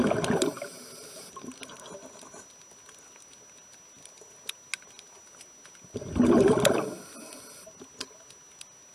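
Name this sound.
diver exhaling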